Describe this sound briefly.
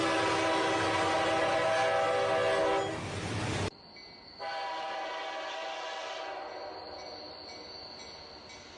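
Train horns sounding long, steady blasts in a series of spliced clips, switching abruptly from one horn to the next.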